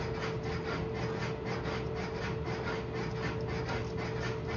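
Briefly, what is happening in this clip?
Interrupter relays of an idle Strowger step-by-step telephone switch clicking in rapid, steady succession at a reduced level, with a steady hum underneath.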